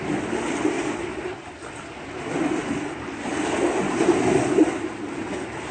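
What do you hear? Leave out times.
Small sea waves washing and lapping around concrete pier pilings in shallow water.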